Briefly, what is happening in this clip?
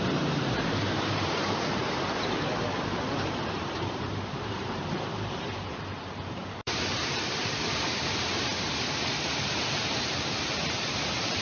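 Rushing floodwater and heavy rain, a loud steady hiss of water noise.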